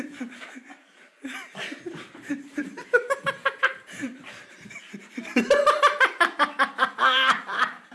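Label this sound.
laughter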